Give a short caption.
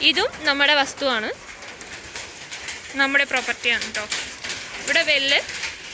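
A woman's voice in four short phrases with pauses between them.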